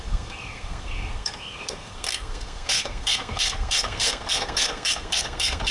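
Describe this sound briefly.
Socket ratchet clicking as a nut is backed off a bolt held with an Allen key. A few scattered clicks come first.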